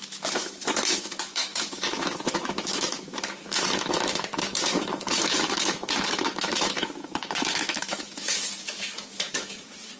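A foil sachet of ground pepper mix being shaken and tapped over raw chicken pieces, a rapid run of light taps and packet crinkles that stops near the end.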